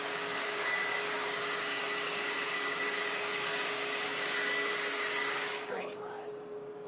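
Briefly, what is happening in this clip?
Handheld hair dryer running steadily on high, a loud rush of air with a constant whine, blowing on wet hair.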